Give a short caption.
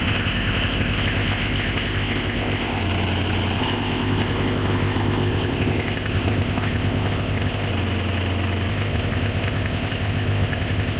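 Diesel-electric locomotive of the TCDD DE24 class idling with a steady low engine drone.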